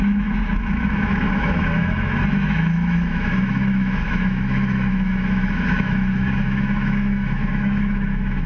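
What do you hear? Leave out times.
Valtra N101 tractor's diesel engine running steadily under way while plowing snow.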